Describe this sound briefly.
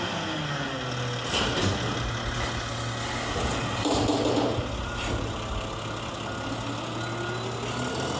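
Mack MRU front-load garbage truck with a Wittke body working a container.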